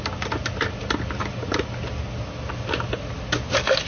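Screwdriver backing out the screws of a pool pump motor's rear end cover: a string of irregular small ticks and clicks, with a few sharper clicks near the end as the cover is handled.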